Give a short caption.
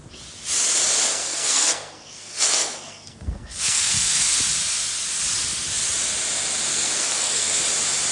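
Compressed-air spray gun hissing as its trigger is pulled.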